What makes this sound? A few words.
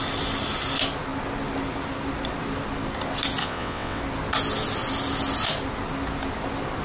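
camera shutter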